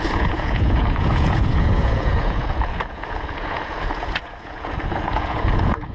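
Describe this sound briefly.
Canyon Grand Canyon CF SL 8.9 mountain bike ridden down a rough, stony singletrack, with constant rattling and knocking from the bike and tyres over the rocks, and wind buffeting the microphone in gusts.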